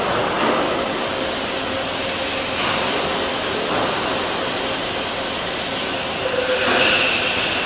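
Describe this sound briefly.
Vertical turning lathe machining a metal workpiece with a driven rotating tool under flood coolant: a steady rush of coolant spray and cutting.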